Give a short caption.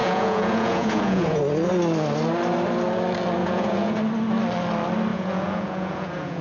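Several rallycross cars with engines of up to 1600 cc racing together on a loose-surface track. Their overlapping engine notes keep revving up and dropping back through gear changes and corners.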